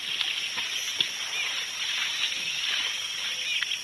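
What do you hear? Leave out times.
African elephants wallowing in a muddy waterhole: irregular splashing and sloshing of mud and water, with short bursts throughout as they kick and roll.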